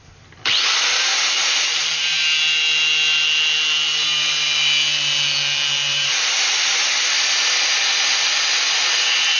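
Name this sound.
power tool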